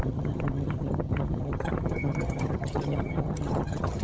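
Vehicle driving over a rough dirt track: a steady low rumble with wind on the microphone, and frequent small clicks and rattles from the bumpy ride.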